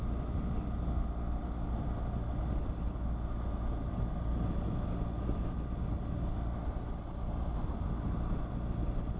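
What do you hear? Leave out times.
A motorcycle on the move: steady engine and road noise with wind rushing over the microphone.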